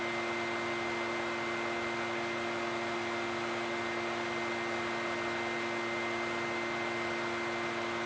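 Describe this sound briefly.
Echo backpack leaf blower's two-stroke engine running at a constant speed: a steady rush of air with a steady hum and whine of fan and engine tones, unchanging throughout.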